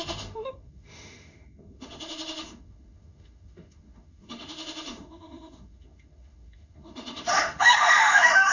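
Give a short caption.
Farm animals calling.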